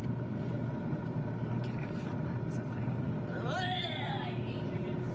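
Countertop air fryer running, a steady fan hum.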